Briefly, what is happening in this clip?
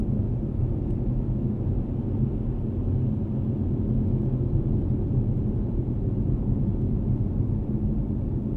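Steady in-cabin driving noise of a vehicle cruising on a wet highway: a low rumble of tyres and engine with a constant hum.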